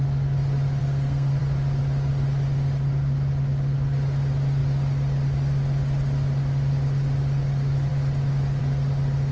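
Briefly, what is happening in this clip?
Steady cockpit drone of a Bombardier Challenger 350 business jet in its climb after takeoff: a constant low hum with a faint thin higher tone above it and an even rushing noise, unchanging throughout.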